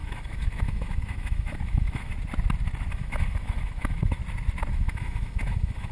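Wind rumbling on a body-worn camera's microphone, with scattered light knocks and taps as hands and shoes grip a metal railing and wooden bridge planks while climbing.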